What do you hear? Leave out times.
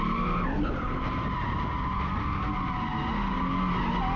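A VS Commodore's standard 3.8-litre V6 at high revs during a drift run, heard from inside the cabin over tyres skidding on the tarmac. The revs dip and climb back several times.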